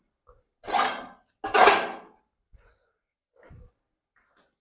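Two loud, rough bursts from a person's voice about a second apart, each lasting about half a second, followed by a few faint low knocks.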